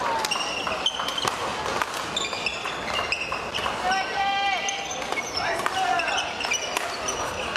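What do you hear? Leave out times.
Badminton doubles rally in a large hall: repeated sharp racket hits on the shuttlecock, with sneakers squeaking on the wooden court floor and voices in the hall.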